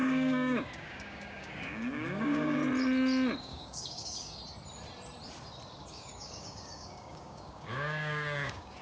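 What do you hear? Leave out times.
Sheep, ewes and lambs, bleating over and over: about a dozen short wavering calls, some deeper and some higher.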